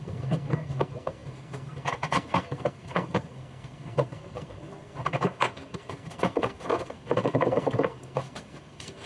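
Light wooden knocks and clicks as plywood jig parts and wooden blocks are handled and set in place on a plywood table-saw top, and a toggle clamp is worked. There is a short falling chirp at the start and a quick rattle of ticks near the end, over a low steady hum.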